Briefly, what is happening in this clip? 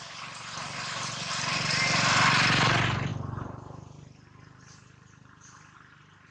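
A vehicle passing by.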